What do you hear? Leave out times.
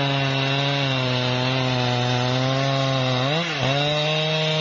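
Husqvarna 395 XP 94 cc two-stroke chainsaw running at full throttle, cutting through a trembesi (rain tree) log. The engine note sags and recovers again and again as the chain bites into the wood.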